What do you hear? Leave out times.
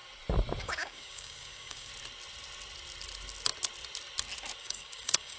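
Paper being handled and rubbed on a metal workbench: sheets rustling and sliding, with scattered small clicks over a steady faint hiss.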